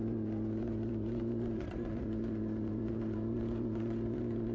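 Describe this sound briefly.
Kawasaki ZX-10R's inline-four engine running at steady road speed, its pitch drifting gently up and down.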